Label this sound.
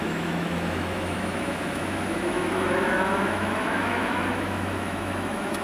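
diesel train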